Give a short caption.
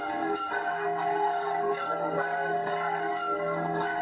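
Church bells ringing in a fast, continuous peal, the strokes coming thick and overlapping in a loud, steady ringing.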